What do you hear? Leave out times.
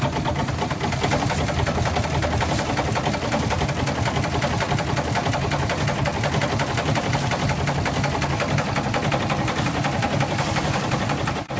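Boat engine running steadily, with no change in pace.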